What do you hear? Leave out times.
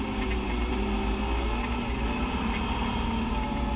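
Side-by-side UTV engine running as it drives along a muddy trail, with a steady heavy low rumble underneath.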